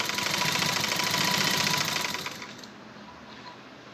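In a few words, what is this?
sewing machine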